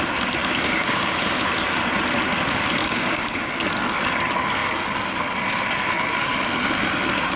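A 16mm-scale live-steam garden railway train running along the track, heard from on board as a steady rattle with fine rapid clicking. A few low knocks come near the end.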